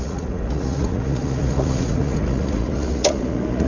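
Car driving on a wet road, heard from inside the cabin: a steady low engine and road drone. A single sharp click about three seconds in.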